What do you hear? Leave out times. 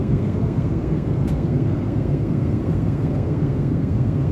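Steady low rumble of a jet airliner's cabin in cruise flight, engine and airflow noise.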